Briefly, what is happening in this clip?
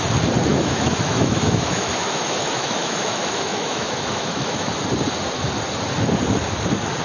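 Spring water rushing and splashing down a rocky cascade in a steady rush.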